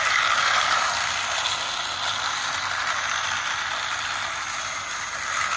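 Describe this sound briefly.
Battery-powered toy train running on plastic track with a steady rattling whir.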